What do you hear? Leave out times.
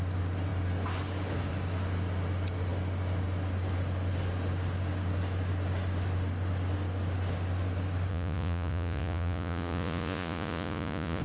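Inside a moving R68 New York City subway car: the steady running noise of the train travelling along the track.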